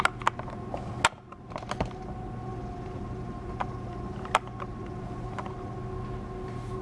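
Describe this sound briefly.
A dozen or so sharp clicks and taps at irregular intervals, over a steady hum with a faint whine.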